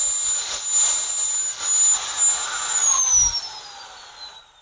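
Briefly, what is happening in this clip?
Handheld angle grinder running at full speed with a steady high whine, its disc grinding the tops of the steel teeth on a power-window regulator's gear sector flat.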